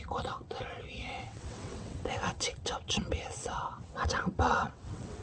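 A person whispering in Korean close to a microphone, in short phrases with brief pauses between them.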